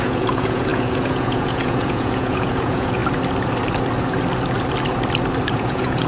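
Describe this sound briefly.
Steady trickling and bubbling water with many small crackling pops, over a low steady hum, as from water running in an aquarium.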